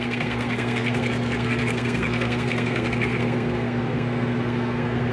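A bottle of Createx airbrush paint being shaken hard, the little mixing ball inside rattling in rapid clicks that stop about three and a half seconds in. A steady low hum runs underneath.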